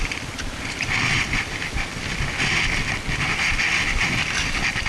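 Wind buffeting a helmet-mounted camera's microphone, a rumbling rush with two louder gusts about one and a half and two and a half seconds in.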